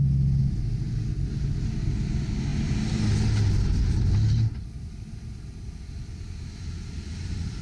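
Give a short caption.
4WD engines driving past on a soft sand track, one after another.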